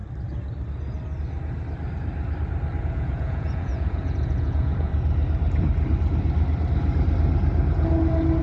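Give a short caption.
G22 diesel-electric locomotive approaching and passing at close range.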